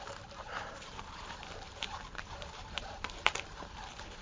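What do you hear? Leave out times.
Bicycle ridden over snowy ground: a steady crunch and hiss from the tyres, with scattered sharp clicks and knocks.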